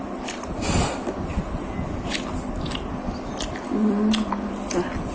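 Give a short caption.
A person chewing a mouthful of sushi close to the microphone.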